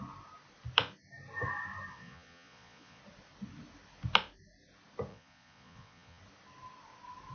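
A few sharp computer mouse clicks, the loudest about half a second in and about four seconds in, over low background noise.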